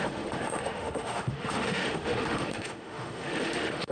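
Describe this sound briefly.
Handling noise from fitting a polystyrene foam insulating panel onto a wooden beehive top.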